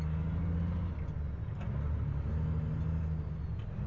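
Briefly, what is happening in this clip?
Cummins ISX diesel engine of a 2008 Kenworth W900L heard from inside the cab, running steadily as the truck moves through stop-and-go traffic.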